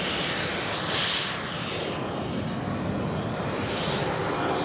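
Boeing 737-800 airliner's CFM56-7B turbofan engines at take-off thrust: a loud, steady jet roar as the plane climbs out. A higher rushing hiss swells about a second in and again near four seconds.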